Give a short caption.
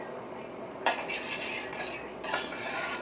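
Brittle pieces of freeze-dried egg being scraped and tipped off metal freeze-dryer trays into a plastic zip bag.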